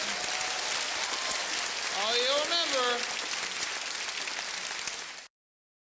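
Audience applauding, with a voice calling out over the clapping about two seconds in. The sound cuts off abruptly just before the end.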